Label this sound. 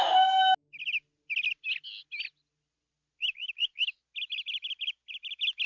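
indri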